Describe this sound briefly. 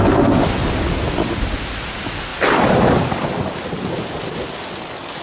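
Thunderstorm: deep rolling thunder rumbling and fading.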